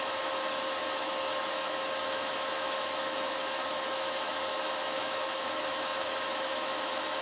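Homemade induction heater converted from a welding inverter, running steadily under load while heating an iron crucible: an even machine whir with a constant hum.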